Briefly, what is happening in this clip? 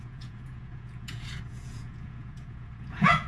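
Close-up eating sounds: spicy instant noodles being slurped and chewed, in short scattered bursts over a low steady hum.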